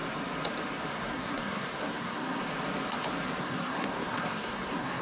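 Several light, sharp clicks and taps, some in quick pairs, from hands handling a mini PC's open chassis and motherboard during disassembly, over a steady background hiss.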